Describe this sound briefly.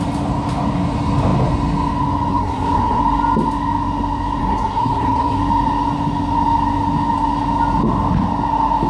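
SMRT C151B train running, heard from inside the car: a traction-motor whine falls slowly in pitch as the train slows, over a steady low hum and rumble, with scattered clicks of wheels over the track.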